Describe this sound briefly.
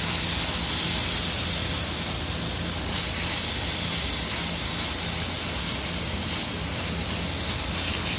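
Raw chicken burger patty sizzling in hot oil in a nonstick pan.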